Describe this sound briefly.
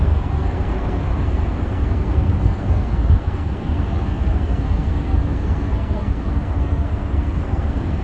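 Steady hum of distant road traffic.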